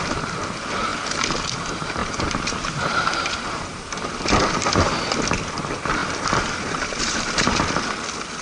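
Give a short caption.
Mountain bike rolling over a dirt singletrack trail: steady tyre noise with metallic rattling and clicking over bumps.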